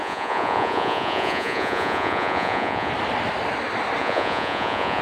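Deutsche Bahn ICE electric high-speed train passing, a steady rushing of wheels on rails that grows louder about half a second in.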